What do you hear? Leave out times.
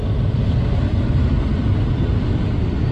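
Double-stack intermodal freight train's container well cars rolling past: a loud, steady rumble of steel wheels on rail.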